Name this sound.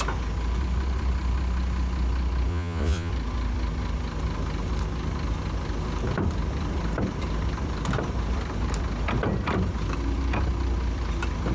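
excavator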